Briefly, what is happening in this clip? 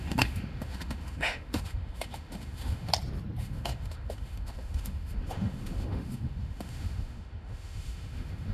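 Friesian horses shifting about on a wet concrete yard.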